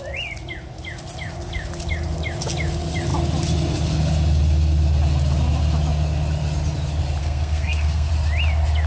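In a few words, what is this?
bird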